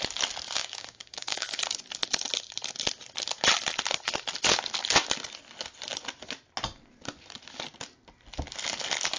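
Plastic trading-card packaging crinkling and tearing as it is handled and opened, with dense irregular crackling that eases briefly near the end.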